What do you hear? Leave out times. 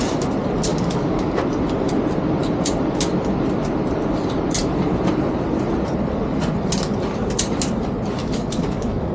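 Steady rushing noise with scattered light clicks and clinks of climbing gear being handled, such as carabiners and backpack buckles.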